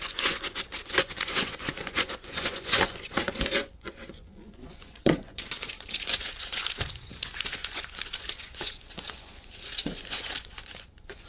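Cellophane-wrapped trading card packs crinkling as a stack of them is lifted out of a cardboard box and handled, with the box rubbing and knocking on the table. There is a brief lull about three and a half seconds in, then a sharp knock.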